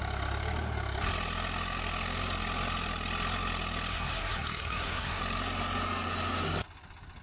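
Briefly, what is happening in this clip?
Tractor diesel engine running loud.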